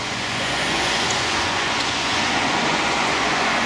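City street traffic: a steady rush of passing cars' tyres and engines, growing louder over the first second and then holding.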